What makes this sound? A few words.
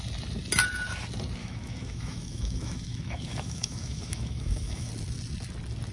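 dishes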